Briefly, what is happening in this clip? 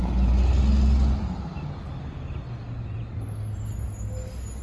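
Mack MR garbage truck's diesel engine idling.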